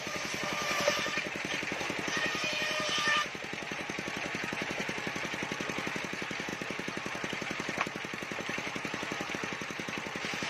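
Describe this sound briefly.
Engine-driven circular sawmill running steadily, its large blade ripping mindi (chinaberry) timber into planks: a continuous engine drone under the noise of the blade cutting through the wood.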